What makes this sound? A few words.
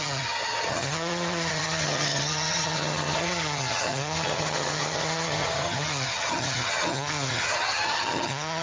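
chainsaw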